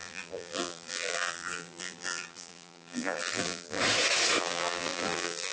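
Rustling and scraping of the pouch's nylon fabric and sewn-in label being handled, in short scattered rustles with a few small clicks, then louder and continuous over the last two seconds.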